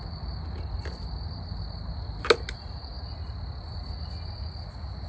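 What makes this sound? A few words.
hand tool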